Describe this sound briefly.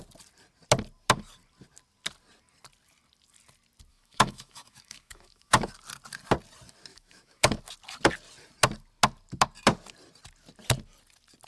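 Cleaver chopping raw chicken breast into chunks on a thick wooden chopping board: a string of sharp knocks as the blade strikes through the meat into the wood, irregular and in quick clusters with short pauses between.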